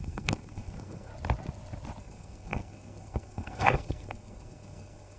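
Handling noise from a handheld camera: a few irregular knocks and thumps, loudest just after the start and about three and a half seconds in, over a low steady hum.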